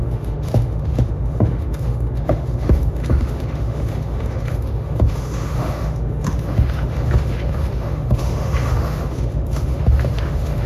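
Sticky brioche dough being stirred with a spatula in a stainless steel mixing bowl: soft wet squishing with irregular light knocks against the bowl.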